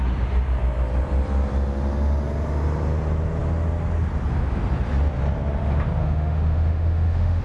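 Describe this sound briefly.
A convoy of heavy diesel trucks, among them Kenworths and unladen tractor units, driving past one after another. The engines run loud and steady, with revs rising and falling as each truck goes by.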